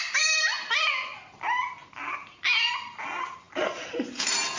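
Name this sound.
dog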